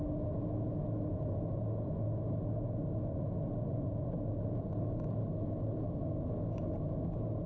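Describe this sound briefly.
Steady wind rumble and tyre noise from a moving bicycle, loud throughout, with a few faint clicks.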